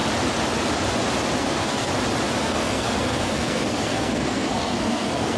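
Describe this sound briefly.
Muddy floodwater rushing past in a fast, churning torrent: a steady rush of water noise with no breaks.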